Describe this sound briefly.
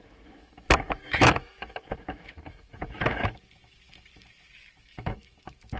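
Camera handling noise: irregular knocks, clicks and scuffs.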